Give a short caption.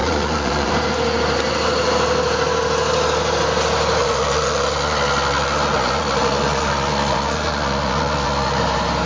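General Motors 6046 tank powerplant, twin Detroit Diesel 6-71 two-stroke diesels, running steadily with a whine over the engine noise.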